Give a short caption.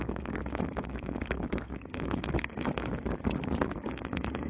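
Wind rushing over the microphone, with a constant rattle of small knocks and clatter from a mountain bike riding over rough trail.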